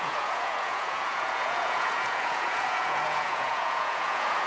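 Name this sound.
audience applause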